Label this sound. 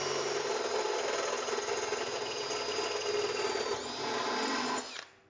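power drill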